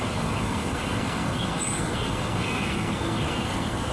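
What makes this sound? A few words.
bird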